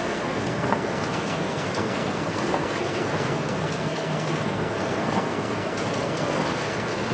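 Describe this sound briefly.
Egg-packing line machinery and its chain conveyor running steadily as a dense clattering noise, with scattered light clicks.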